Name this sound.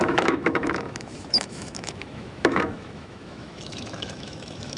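ice-cream scoop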